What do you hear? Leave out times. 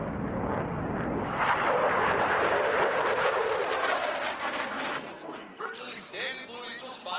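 Blue Angels F/A-18 Super Hornet jets flying low overhead in formation.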